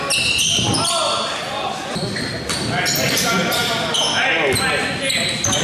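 Indoor basketball game: many short high-pitched squeaks of sneakers on the hardwood court, a ball bouncing, and shouting voices of players and spectators, all echoing in a large gym.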